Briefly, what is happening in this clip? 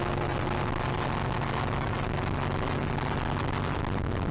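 Ford Falcon XD Group C race car's V8 at racing speed, heard from the front bumper. The revs climb slowly through long pulls.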